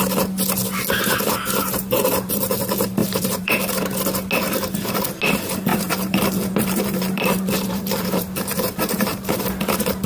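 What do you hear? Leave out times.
Stone pestle grinding and crushing wet chilies, shallots and garlic on a flat volcanic-stone mortar (Indonesian ulekan and cobek): irregular scraping strokes and stone-on-stone knocks, with a steady low hum underneath.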